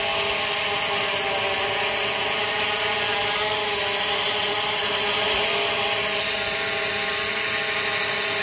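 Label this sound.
drone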